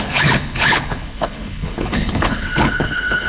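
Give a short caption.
Cordless drill-driver whirring in short runs as it backs out the T20 screws of a car's plastic undertray.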